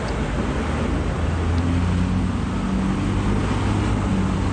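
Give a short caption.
Vehicle engines and road traffic running under a steady rushing noise, with a low engine hum that shifts in pitch now and then.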